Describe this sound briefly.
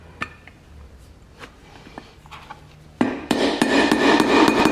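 Club hammer striking a metal drift against the old outer bearing race in a rear brake drum, knocking the race out of its bore.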